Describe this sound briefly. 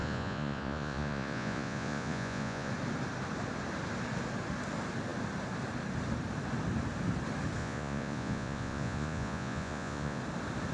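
Steady rush of river water churning white over rapids.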